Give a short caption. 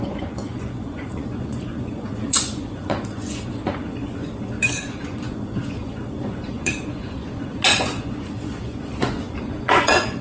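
Knife and fork clinking and scraping against a dinner plate in scattered, irregular taps.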